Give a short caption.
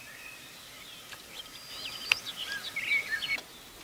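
A songbird singing in two spells of short twittering phrases over a quiet outdoor background.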